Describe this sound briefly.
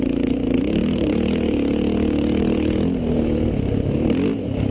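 Desert race vehicle's engine heard from on board, running steadily under way, its pitch rising and falling with the throttle.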